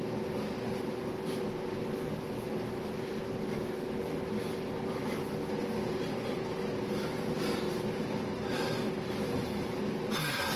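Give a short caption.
Steady humming drone of room ventilation, with one held tone in it and faint soft puffs now and then.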